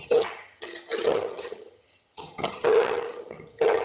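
Split firewood logs knocked and stacked into the firebox of a metal wood-burning stove: several hard wooden clunks, each followed by a short ring.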